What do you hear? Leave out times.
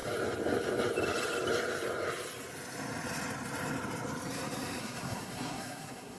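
Metal workshop noise.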